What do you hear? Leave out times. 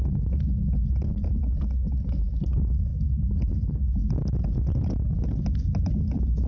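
Mountain bike riding fast over a bumpy dirt trail: a loud, steady low rumble with irregular knocks and rattles as the tyres hit bumps, roots and leaf litter.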